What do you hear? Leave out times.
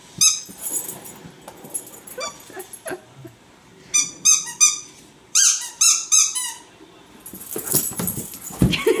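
Husky chewing a squeaky rubber pumpkin toy, setting off quick runs of high squeaks again and again.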